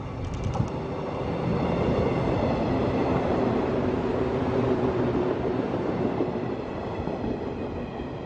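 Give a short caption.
113 series electric multiple unit running through the station without stopping.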